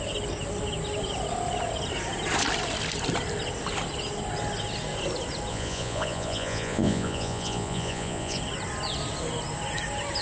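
Outdoor ambience of small birds chirping repeatedly over a steady high hiss. Two brief sharp knocks stand out, one about a quarter of the way in and a louder, deeper one about two-thirds through.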